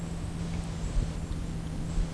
very small rivulet birds
Trickling drops in a rivulet (very small brook)on a meadow, with some birds in the distance. Recorded on Zoom H2 in the south of sweden.